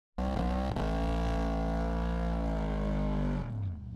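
Drag pickup truck's engine held at high revs through a tyre-smoking burnout, one steady high note, then the revs drop suddenly about three and a half seconds in as the throttle comes off.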